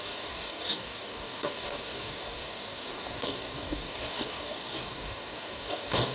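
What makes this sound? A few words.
bee smoker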